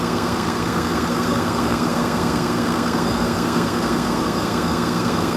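Mid-1980s Emerson Quiet Kool 7000 BTU air conditioner with a rotary compressor, running steadily: a steady hum under an even rush of air from the back. It is working as it should.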